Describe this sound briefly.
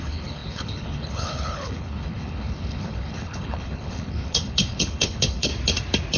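Tent pegs being hammered into the ground with a peg hammer.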